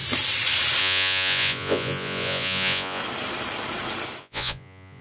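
Chicken frying in hot oil in a wok: a loud, steady sizzle with a few light knocks. The sizzle cuts off abruptly about four seconds in, followed by a brief clatter.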